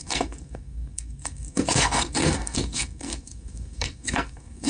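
Knife blade slitting packing tape along the edge of a small cardboard shipping box, with the cardboard flaps being handled: a string of short, irregular scrapes and clicks, the loudest about two and a half seconds in.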